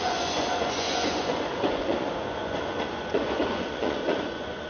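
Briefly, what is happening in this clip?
Japanese level-crossing warning bell ringing steadily while a train passes over the crossing.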